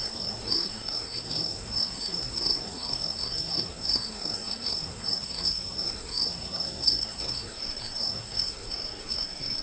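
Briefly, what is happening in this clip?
Crickets chirping, faint: rapid, evenly repeating chirps over a continuous high-pitched trill.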